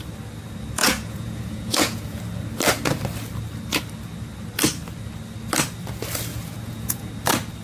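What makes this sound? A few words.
slime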